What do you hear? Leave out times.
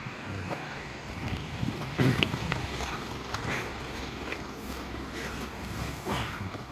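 Car driving slowly over a rough gravel road, heard from inside the cabin: a steady low rumble of engine and tyres with scattered knocks and rattles from the stony surface.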